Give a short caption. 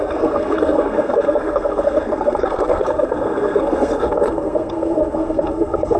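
Mountain bike riding down a dirt and leaf-covered trail: a steady rush of rolling tyres and wind, with frequent sharp knocks and rattles as the bike goes over bumps.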